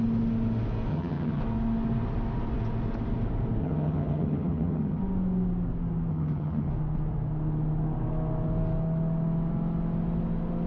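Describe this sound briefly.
Renault Clio 197 Cup's 2.0-litre four-cylinder engine running hard at high revs.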